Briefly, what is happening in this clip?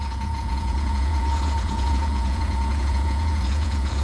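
Cessna 172P's four-cylinder Lycoming engine and propeller droning steadily, heard inside the cockpit, with a steady high tone on top.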